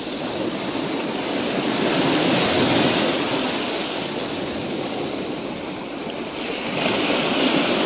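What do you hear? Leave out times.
Sea surf washing on a sandy beach.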